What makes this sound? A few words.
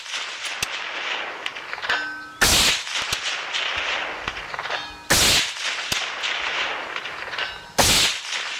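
rifle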